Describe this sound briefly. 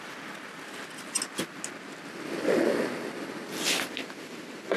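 Cooking gear being handled as a 350 ml metal Sierra cup of rice is set up: scattered light clicks, knocks and rustles.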